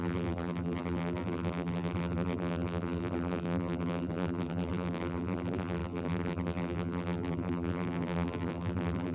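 Swollen River Aire in flood, its water rushing past in a steady, unbroken noise.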